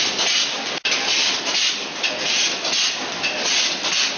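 Vertical form-fill-seal weighing and packing machine running, a steady mechanical clatter with a repeating rhythm. The sound drops out for an instant about a second in.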